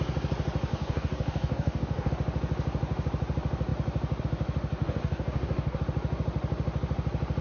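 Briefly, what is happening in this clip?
Vehicle engine running steadily close by, with a rapid, even pulse.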